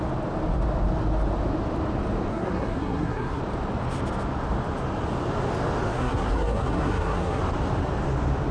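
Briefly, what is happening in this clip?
City street traffic noise heard while cycling: a steady wash of passing vehicles and road noise.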